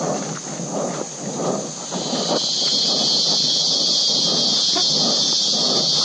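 Footsteps on a dirt forest trail, about two a second, under a steady high-pitched insect drone that swells up about one and a half seconds in and becomes the loudest sound.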